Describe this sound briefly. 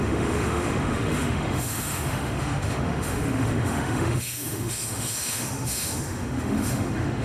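Double-stack intermodal freight train's container well cars rolling past: a steady rumble and rattle of wheels on the rails.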